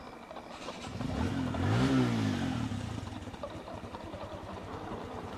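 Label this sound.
vehicle engine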